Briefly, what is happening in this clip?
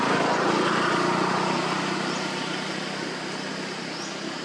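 Steady high-pitched buzz of insects with short repeating chirps.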